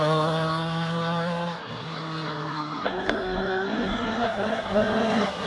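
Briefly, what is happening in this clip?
Rally cars coming along a gravel stage one after another, engines revving hard, the pitch climbing and dropping sharply with each gear change and lift off the throttle.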